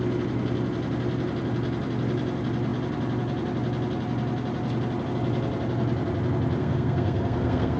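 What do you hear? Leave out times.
Whirlpool top-load washing machine in its spin cycle: a steady motor and drum hum.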